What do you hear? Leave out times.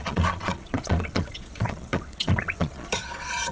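Handheld power tool spinning a wire brush wheel against the steel of an old hawkbill folding pruning knife clamped in a vise, scrubbing off rust.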